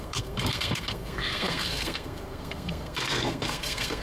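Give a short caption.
A car engine running low and steady, heard from inside the cabin as the car creeps forward, with four short bursts of rattling and clinking.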